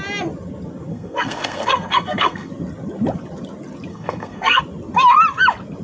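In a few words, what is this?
flowing water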